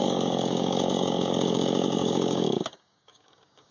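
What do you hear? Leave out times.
Chainsaw on an Alaska chainsaw mill ripping lengthwise through a log.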